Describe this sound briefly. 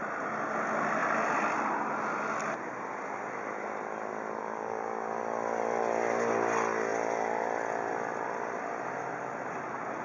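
Road traffic passing close by: cars and motorcycles going by one after another, each swelling up and fading away over a steady road noise.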